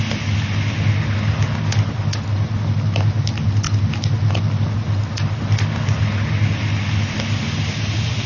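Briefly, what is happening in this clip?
Water beads poured into the cup of a hand-press juicer and squashed, with many small wet clicks and a few low thuds.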